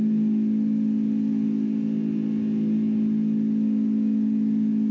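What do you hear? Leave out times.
Boeing 747-200 jet engines heard from inside the passenger cabin during the climb after takeoff: a loud, steady drone with a strong deep hum over airflow noise.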